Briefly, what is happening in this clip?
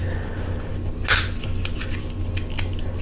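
Plastic clicks as a small toy remote control is handled in the hands.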